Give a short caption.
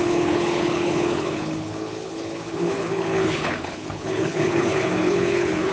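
A motor vehicle engine running in the surroundings, loud and steady, its pitch wavering up and down.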